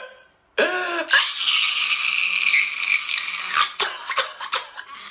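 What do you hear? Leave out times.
A man crying loudly: a run of short, sobbing gasps, a short pause and a couple of sharp intakes.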